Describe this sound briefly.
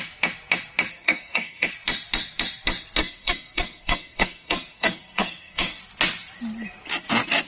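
Hammering something in to fasten it.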